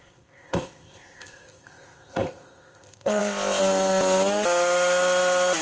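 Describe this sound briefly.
Petrol chainsaw revving up. It cuts off suddenly.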